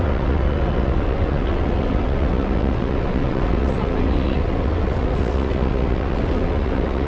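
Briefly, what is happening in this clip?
Busy city street traffic: a steady low rumble of engines and tyres.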